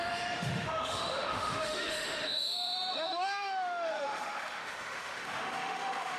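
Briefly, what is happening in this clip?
Basketball bouncing on an indoor court during play, with players' indistinct shouts and calls echoing in a large gym.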